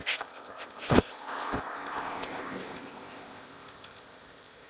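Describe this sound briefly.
A dog close to the phone's microphone.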